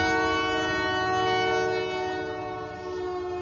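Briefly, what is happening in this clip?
Diesel freight locomotive passing close with its engine rumbling.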